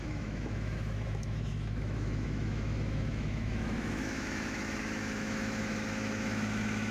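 Sailboat's inboard engine running steadily under way, warmed up to about 70 degrees. About halfway through it grows brighter and a little louder, heard closer up below deck.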